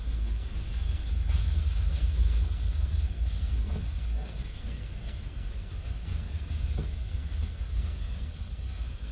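Empty freight cars rolling past on the rails with a steady low rumble of steel wheels on track, with a few faint clicks as wheels cross rail joints.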